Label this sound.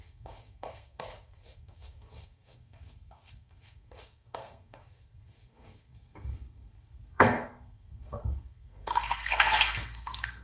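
shaving brush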